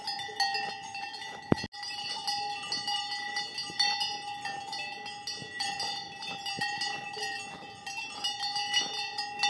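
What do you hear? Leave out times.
A metal cowbell on a grazing cow's collar rings steadily as the cow moves its head to crop grass, holding the same few bell tones.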